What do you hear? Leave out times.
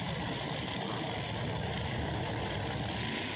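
Loud drag-racing car engine running with a rough, uneven note.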